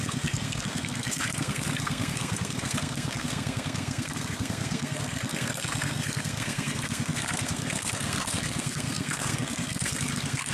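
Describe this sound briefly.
Shallow water trickling and running steadily through a narrow channel cut in mud, with scattered faint clicks over the flow.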